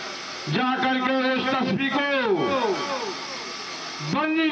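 A man's voice in two long, drawn-out phrases with held and falling pitch, like stage declamation or chanting, with a hissing pause before and between them.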